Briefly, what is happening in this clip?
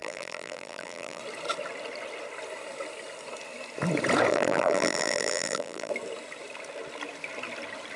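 Scuba regulator exhalations underwater.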